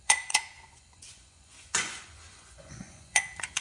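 Sharp clinks of a basting brush knocking against a ceramic mug of barbecue sauce as it is dipped and worked: two near the start, a longer scrape-like one about two seconds in, and a quick cluster of three soon after.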